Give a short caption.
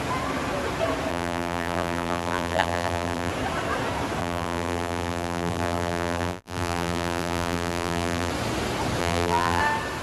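Steady rush of water in an indoor waterpark: slide water and waterfall features pouring into the pools, with splashing and scattered voices and shouts in the background.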